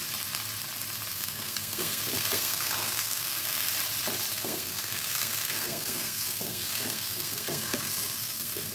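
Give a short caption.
Squid and shrimp frying in curry paste in a non-stick wok: a steady sizzle, with a wooden spatula scraping and knocking against the pan as they are stirred.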